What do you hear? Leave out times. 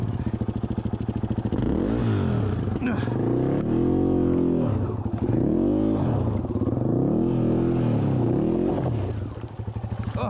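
KTM 500 EXF's single-cylinder four-stroke dirt-bike engine revving hard under load, its revs swelling and dropping several times as the bike is ridden and pushed up a steep rutted climb.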